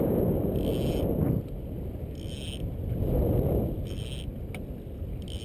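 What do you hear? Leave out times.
Wind buffeting the microphone over water lapping against a small boat at water level.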